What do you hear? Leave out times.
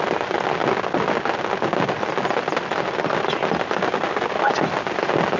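Steady rain, with many sharp, irregular drop hits landing close by on a hunting blind.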